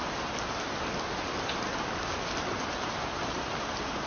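Steady rain: an even hiss with scattered sharp ticks of drops.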